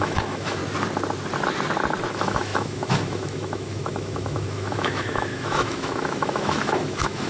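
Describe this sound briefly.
Scattered light clicks and knocks from footsteps and from handling a handheld camera in an empty room, over a steady low hum.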